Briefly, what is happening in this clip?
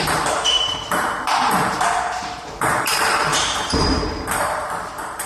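Table tennis balls clicking in quick succession off bats and tables during rallies, with play at more than one table in the same hall.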